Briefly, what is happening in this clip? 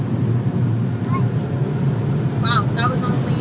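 Automatic car wash heard from inside the car.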